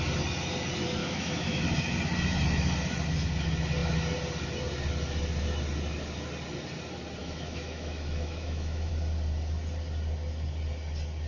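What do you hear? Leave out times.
Heavy diesel trucks passing close by one after another, their engines a deep steady drone over tyre and road noise.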